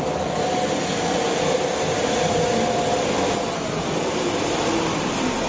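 Farm telehandler's diesel engine running hard as it works a bucket of muck and straw, the engine note shifting as it moves.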